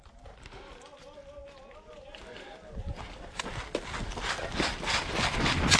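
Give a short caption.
Airsoft rifle firing in full-auto, several short bursts of rapid shots spaced through the stretch, with pauses between.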